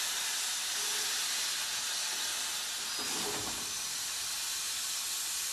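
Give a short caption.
Narrow-gauge steam tank locomotive standing and venting steam with a loud, steady hiss, with a few short knocks of metal work against it.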